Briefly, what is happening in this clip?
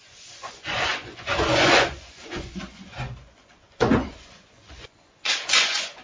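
Chipboard cabinet panels being handled and shifted on a workbench.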